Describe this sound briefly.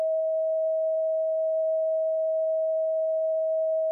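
A steady 639 Hz pure sine tone, unchanging in pitch and level.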